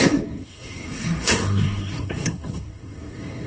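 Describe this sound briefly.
Sharp knocks and clicks of sheet-metal parts and fittings being handled inside a gas oven's compartment: about five separate hits.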